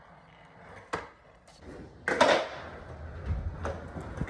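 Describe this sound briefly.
Skateboard riding on concrete: wheels rolling with a rumble, broken by repeated sharp clacks and slaps of the board popping and landing during trick attempts.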